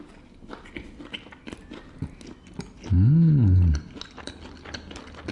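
Biting into and chewing a fried fish sandwich in a bread roll, with small crunching and smacking clicks. About three seconds in, a low hummed "mmm" rises and falls in pitch for under a second and is the loudest sound.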